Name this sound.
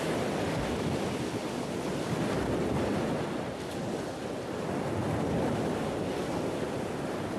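ocean waves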